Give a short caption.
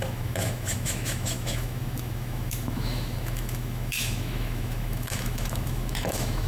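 Small clicks, taps and scrapes of hand tools and tiny metal parts as an iPhone 6 display assembly is taken apart.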